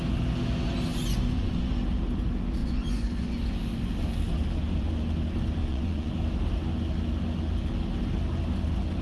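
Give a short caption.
Steady engine and road rumble of a moving car heard from inside the cabin.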